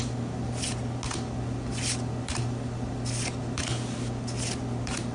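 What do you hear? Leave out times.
Dragon Ball Super Card Game trading cards being flipped through by hand, one card slid off the stack at a time.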